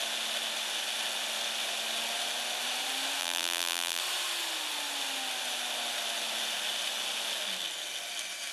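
Bauer portable bandsaw's electric motor running under an add-on variable speed control, a steady whine with a hiss. The pitch rises toward the middle and falls back as the speed is turned up and down.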